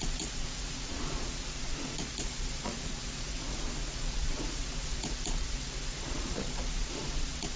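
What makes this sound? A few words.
computer mouse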